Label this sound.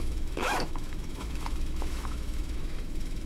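zipper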